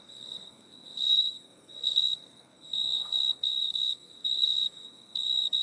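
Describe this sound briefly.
Cricket chirping.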